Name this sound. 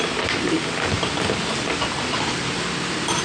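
spoon and glass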